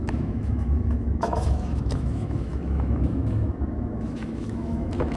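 Paper pages of a project file being handled and turned, with a rustle about a second in and a few light clicks, over a steady low hum.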